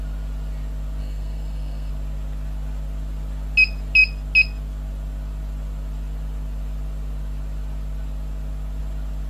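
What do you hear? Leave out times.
Converted UPS humming steadily under about a 130 W load.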